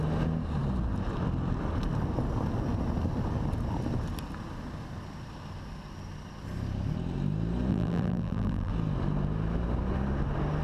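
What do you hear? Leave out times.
Audi A3 8V 2.0 TDI four-cylinder diesel with a Stage 1 tune and sport exhaust, heard at the twin tailpipes.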